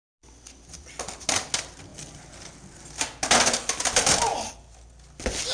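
A person stumbling and falling on a concrete driveway: scuffs and clattering, a sharp thud about five seconds in, then the start of a pained groan. The first half-second is silent.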